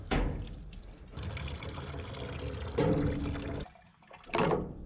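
Tap water running and splashing while dishes are washed, louder about three seconds in, with a short clatter near the end.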